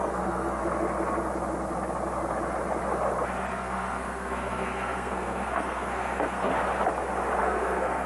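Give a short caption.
A boat's engine idles with a steady low hum while sea water washes and slaps against the hull in repeated surges.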